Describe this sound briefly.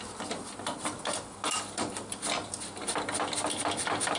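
Small irregular metallic clicks and ticks as a nut is spun by hand onto a threaded bar passed through steel hangers.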